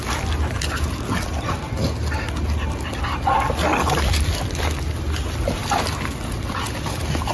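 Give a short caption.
Two dogs vocalizing as they play-wrestle.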